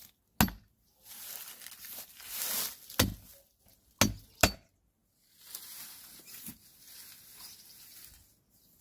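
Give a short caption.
A machete chopping into the wood of a thorny tree stump.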